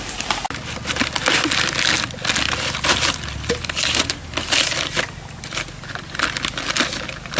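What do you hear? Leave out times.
Plastic bag crinkling and rustling as plastic soda bottles are pulled out and handled, with scattered clicks and knocks.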